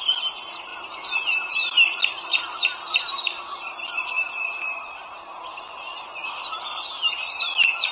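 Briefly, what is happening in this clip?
Eaglets in the nest chirping in repeated runs of rapid, high-pitched peeps, begging for food, over a steady background hiss.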